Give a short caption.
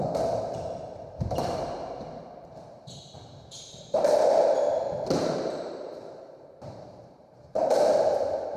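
Racketball rally on a squash court: the racket strikes the ball and the ball smacks off the walls and floor, each hit sharp and echoing in the enclosed court.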